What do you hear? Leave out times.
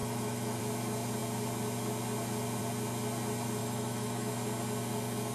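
Treadmill motor driving a MAXNC CNC mill spindle.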